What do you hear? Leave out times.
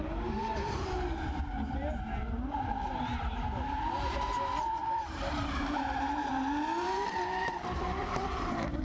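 Drift car's engine revving up and down over and over as it slides, with tyres screeching on the tarmac. The sound stays loud and steady throughout.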